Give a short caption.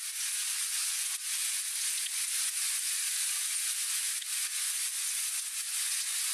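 Sliced onions sizzling in hot oil in a frying pan: a steady hiss with brief dips in level.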